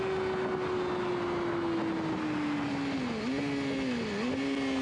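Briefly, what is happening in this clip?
Racing motorcycle engine running hard.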